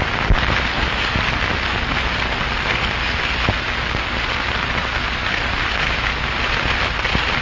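Surface noise of an old 16mm film's optical soundtrack: a steady crackling hiss over a low hum, with a few sharp pops, the loudest under half a second in.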